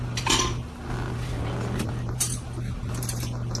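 A spoon knocking and scraping in a plastic Vitamix blender jar of thick blended food scraps: one sharp knock about half a second in, then a few lighter clicks, over a steady low hum.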